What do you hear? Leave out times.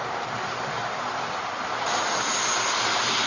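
Model passenger train rolling along the layout track: a steady rushing rattle of wheels on rail.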